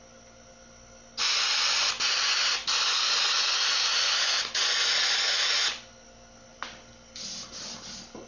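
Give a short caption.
Airbrush spraying white paint through a homemade screen nozzle cap, fed at 60 psi: loud bursts of hiss as the trigger is pressed and released, one long spell broken by brief gaps.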